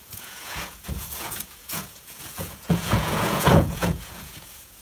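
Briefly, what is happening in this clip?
Sawn wooden boards knocking and clattering as they are lifted off a wagon and set down in a pile, with footsteps between.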